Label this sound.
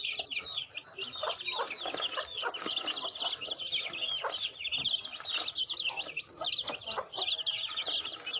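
chicks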